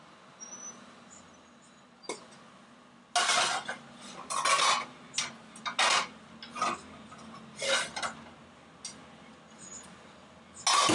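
Metal pots and pans clattering on a gas hob as they are handled, a run of knocks and scrapes followed by one louder clank near the end. A faint steady low hum lies underneath.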